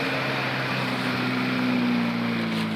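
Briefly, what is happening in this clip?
Lada Niva's engine revving as it drives through deep mud.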